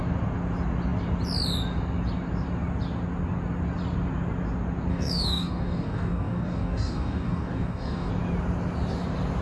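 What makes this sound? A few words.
bird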